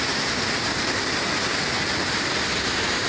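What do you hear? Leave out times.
Floodwater pouring through open dam gates, a loud, steady rush of churning water and spray.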